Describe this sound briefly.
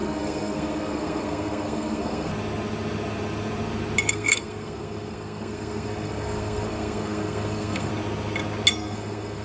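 Steady hum of a CNC milling machine standing with its spindle stopped, broken by a few sharp metallic clinks as a collet tool holder with a small end mill is fitted to the side-head spindle.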